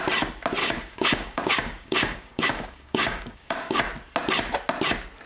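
Hand plunger pump of an Oregon 88-400 lube-oil extractor being worked in quick strokes, a rasping whoosh about four times a second, building vacuum in the tank to draw the last engine oil out through the dipstick tube. The pumping stops a little before the end.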